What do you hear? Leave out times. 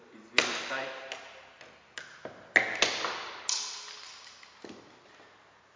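Plastic clips of a car's interior door-handle trim cover snapping loose as it is pried off with a plastic trim removal tool: a few sharp snaps.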